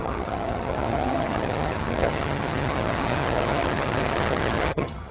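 Steady rushing noise with a faint voice beneath it, growing a little louder and then cutting off suddenly about five seconds in, leaving a low steady hum.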